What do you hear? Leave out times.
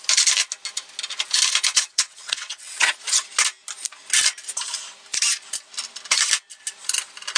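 Workshop handling noise: irregular clicks, scrapes and clatter of metal and wooden parts being moved, fitted and fastened by hand.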